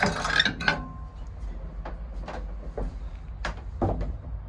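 The metal cover plate on a steam locomotive's firebox door is swung open by hand: a loud metal scrape and clank in the first second ending in a brief ring, then a few lighter metallic knocks.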